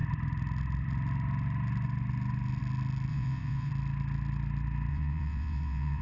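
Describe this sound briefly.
Motorcycle engine running steadily at cruising speed, with wind rushing over the camera.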